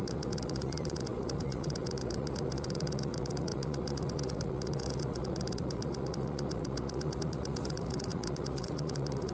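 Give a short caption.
A car driving at a steady pace, heard from inside the cabin: a continuous low hum of engine and road noise that does not change.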